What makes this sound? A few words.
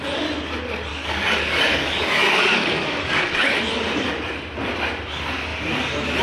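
RC truck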